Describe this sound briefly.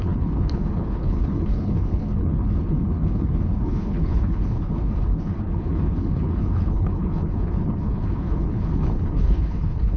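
Steady cabin drone of a Boeing 737-800 with its CFM56-7B engines running, a dense low rumble with a faint constant hum above it, heard from inside the passenger cabin.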